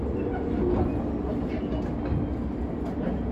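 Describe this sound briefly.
Two JR Kyushu 813 series electric train sets coupling.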